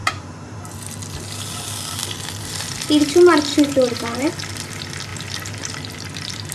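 Marinated chicken pieces sizzling and crackling as they shallow-fry in hot sunflower oil in a frying pan. The sizzle starts suddenly about half a second in as the chicken goes into the oil, after one light knock.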